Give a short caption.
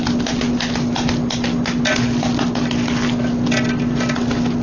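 Gloved hands handling and patting raw ground-beef burger patties on a paper-lined tray: crinkling of the paper and small sharp clicks and taps, over a steady low hum.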